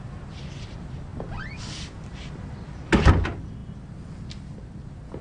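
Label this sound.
door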